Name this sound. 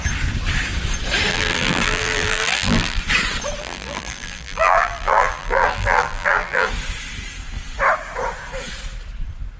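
dog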